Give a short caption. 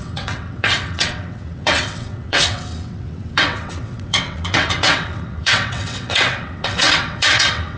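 Chipping hammer striking slag off a fresh 6013 stick-weld bead on steel plate, in irregular sharp metal-on-metal strikes.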